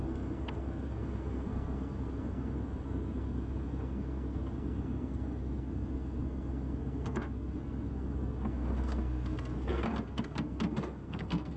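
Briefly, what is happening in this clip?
Excavator's diesel engine running steadily while the bucket digs a trench.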